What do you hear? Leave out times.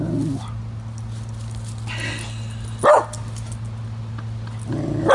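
A mixed-breed dog barking at a feather on the ground, about a dozen short, sharp barks in irregular bunches, with a couple of longer low growls between them. The barks are the wary, excited barking of a dog play-bowing at an unfamiliar object.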